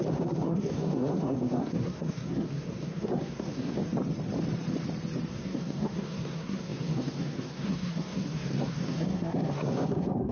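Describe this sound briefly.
Motorboat's outboard engine running steadily under way, with wind buffeting the microphone and rushing water.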